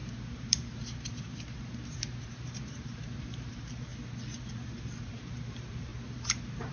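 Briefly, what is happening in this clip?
Scattered small clicks and taps of hands handling the cardboard iPhone 12 box and its Lightning cable, over a steady low hum.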